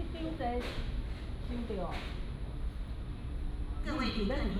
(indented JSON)
{
  "title": "Xinying Station, 台南市新營區 - At the station platform",
  "date": "2017-01-31 15:58:00",
  "description": "At the station platform, Station broadcasting, The train leaves the station",
  "latitude": "23.31",
  "longitude": "120.32",
  "altitude": "17",
  "timezone": "GMT+1"
}